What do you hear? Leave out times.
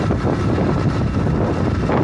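Small motorcycle running steadily under way, with wind rushing over the microphone.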